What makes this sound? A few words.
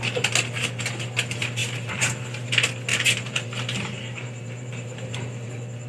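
handling noise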